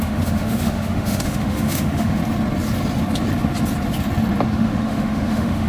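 Wooden spatula stirring thick sauce in an aluminium pot, with scattered light knocks and scrapes against the pot over a steady low hum.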